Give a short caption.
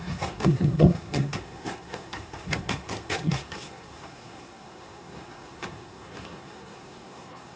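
Paintbrush dabbing and tapping against a canvas.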